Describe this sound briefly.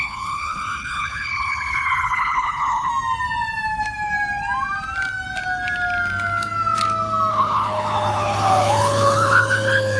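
Several emergency-vehicle sirens wailing together, each rising and falling and overlapping, growing steadily louder as a fire truck draws near.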